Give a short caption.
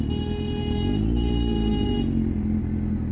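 Kawasaki naked bike's inline-four engine riding in slow traffic, with four rising surges of revs as the throttle is opened.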